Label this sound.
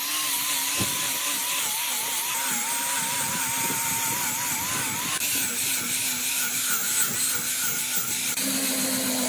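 angle grinder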